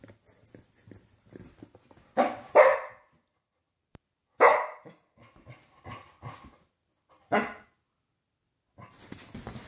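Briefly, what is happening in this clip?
Two Vizsla dogs play-fighting on a couch: scuffling and rustling in stretches.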